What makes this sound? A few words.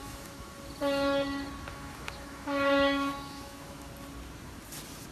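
horn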